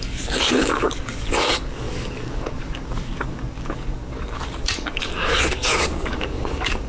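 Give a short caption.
Close-miked eating: a glazed, browned piece of meat being bitten and chewed, with many sharp crunches.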